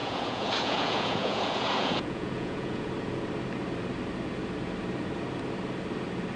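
Wind buffeting the microphone in gusts over background machinery noise, which breaks off abruptly about one and a half seconds in. A steady low machinery hum with a faint drone follows.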